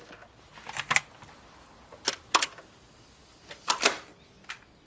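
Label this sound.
cassette player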